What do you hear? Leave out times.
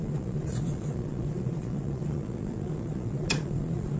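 Metal fork and spoon clinking and scraping against a steel bowl of melted chocolate, with scattered taps and two runs of quick light taps, over a steady low hum.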